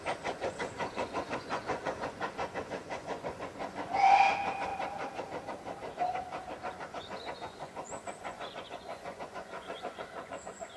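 GWR 0-4-2 tank engine No. 1450 pulling away with its autocoach: steady exhaust chuffs, about five a second, fading as the train draws off. A short blast on the locomotive's whistle about four seconds in.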